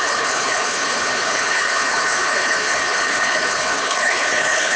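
Hot air gun running with a steady blowing hiss and a faint high tone, shrinking heat-shrink tubing over a soldered wire joint. A single light click about four seconds in.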